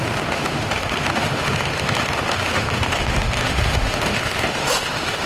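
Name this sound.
hand tool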